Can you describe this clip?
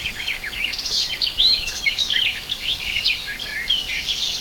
Soundscapes > Nature
AMBIANCE oiseaux - birds soundscape
AMBIANCE d'oiseaux bavards - many birds quiet in countryside, Zoom H4 XY
bird, pitched